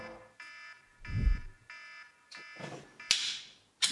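Smartphone alarm ringing, a bright chiming tone repeating in short pulses about every two-thirds of a second. A deep thump comes about one and a half seconds in, and a sharp click with a whoosh near the end.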